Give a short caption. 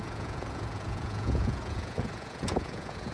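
Car bonnet being lowered and shut: a lighter knock.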